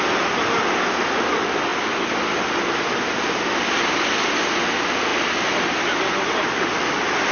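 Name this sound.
surf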